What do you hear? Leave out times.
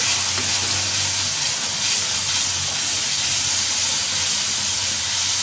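Hot ghee-roasted whole wheat flour sizzling and steaming steadily as sugar syrup is poured in slowly and stirred with a wooden spatula.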